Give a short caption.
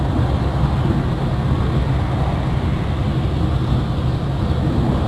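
Steady engine drone and road rumble from inside a large highway vehicle at cruising speed.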